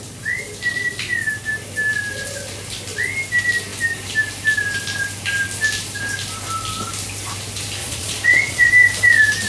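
A person whistling a slow tune, one thin line of held notes that slide into each other, dipping to a lower note about seven seconds in before rising again.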